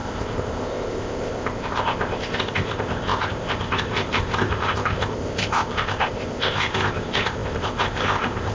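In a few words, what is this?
clicking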